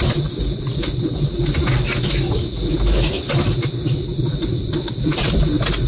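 Handling noise from a slot machine's printed circuit board being held and moved over a wooden tabletop: scattered light clicks and small rattles, over a faint steady hiss.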